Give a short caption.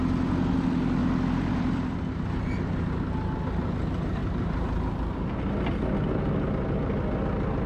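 Old backhoe loader's diesel engine running steadily while the machine drives and works its backhoe arm.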